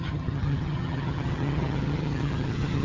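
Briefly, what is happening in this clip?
A nearby motor vehicle's engine running steadily amid street traffic, with a low hum.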